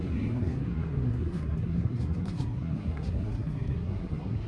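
Wind buffeting the microphone outdoors, a steady uneven low rumble, with a few faint ticks between about two and three and a half seconds in.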